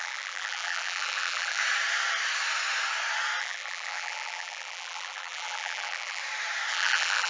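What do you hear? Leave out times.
A 175-rpm rotary floor machine running with a pad on carpet, a steady motor whir and pad scrubbing that swells and fades as the machine is swung from side to side. This is the agitation pass of a very-low-moisture (VLM) carpet clean.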